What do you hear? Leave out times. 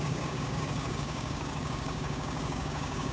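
Homemade band sawmill running steadily as its blade rips lengthwise through a teak plank.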